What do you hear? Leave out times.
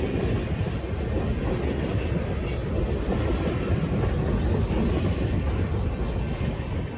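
Freight train of tank cars rolling past close by.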